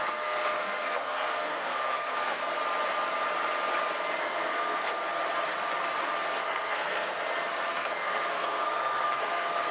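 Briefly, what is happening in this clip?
Small motorboat's engine running at speed, a steady whine under the rush of wind and water past the hull.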